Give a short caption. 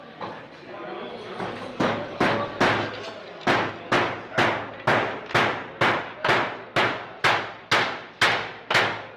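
A hammer nailing a wooden plank laid on corrugated metal sheeting.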